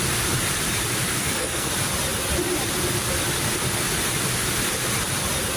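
A rocky stream cascading and splashing: a steady, dense rush of flowing water that does not let up.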